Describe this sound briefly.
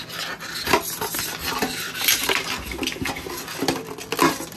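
A metal collector's tin and a hobby tool being handled: scattered clicks and light metallic taps.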